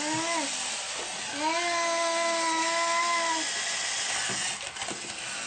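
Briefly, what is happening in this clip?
Small electric motors and gears of remote-control toy bumper cars whirring steadily as they drive across a wooden floor. A child's drawn-out vocal "ooh" sounds over it.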